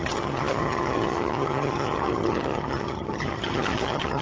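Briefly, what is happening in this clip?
A car sliding off a snowy road and bouncing across a snow-covered field, heard from inside the cabin: a loud, continuous rumble and rattle.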